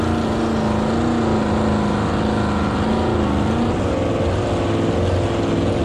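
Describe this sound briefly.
Small-block Chevy V8 of a flat-bottom cracker box race boat running hard at race speed, heard from on board with a constant rush of spray.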